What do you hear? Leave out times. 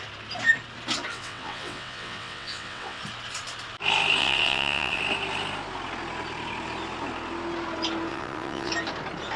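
Kubota MU4501 tractor's diesel engine running steadily while it hauls a loaded trailer over a rutted, muddy track.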